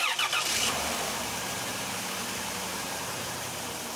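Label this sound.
car engine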